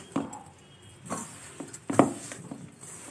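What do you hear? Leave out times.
A hand squeezing and mixing ground flaxseed powder with wet jaggery in a glass bowl: a soft, uneven rustle broken by a few short knocks.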